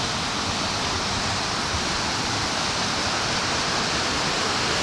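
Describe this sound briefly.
Rushing mountain stream cascading over boulders.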